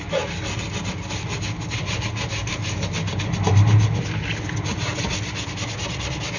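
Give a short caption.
Sponge scrubbing a stainless steel kitchen sink: a steady rubbing with a few light knocks.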